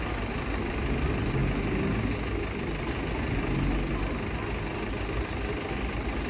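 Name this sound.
bus engine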